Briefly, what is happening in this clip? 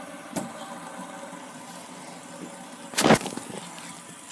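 Handling knocks on a tabletop while fidget spinners are stacked and spun.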